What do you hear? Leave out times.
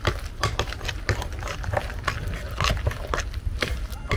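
Hands mixing grated plantain and corn starch in a glass bowl.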